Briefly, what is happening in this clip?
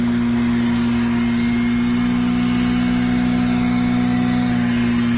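RoadPro 12-volt wet/dry canister vacuum running steadily while sucking water off a rubber floor mat.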